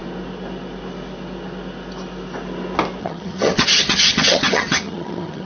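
A rubber hand blower bulb squeezed again and again, giving a quick series of short hissing puffs of air at a mushroom to blow dirt off it. The puffs start about two and a half seconds in and last about two seconds.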